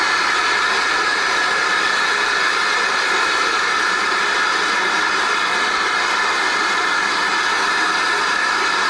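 Steam hissing loudly and steadily from a standing GWR Manor-class 4-6-0, No. 7822 Foxcote Manor. Near the end a brief whistle-like note sounds over the hiss, rising slightly in pitch.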